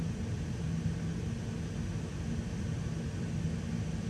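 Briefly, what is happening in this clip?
Semi truck's engine running, a steady low rumble with a faint hum, heard inside the cab.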